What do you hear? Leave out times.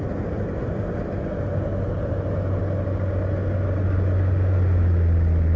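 Kubota DC70 rice combine harvester running steadily while cutting rice: a constant diesel engine drone with the rush of its cutting and threshing machinery.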